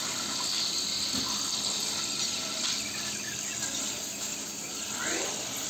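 Coated potato sticks deep-frying in hot oil in a kadhai: a steady sizzle of the oil bubbling around them as they are scooped out with a wire skimmer.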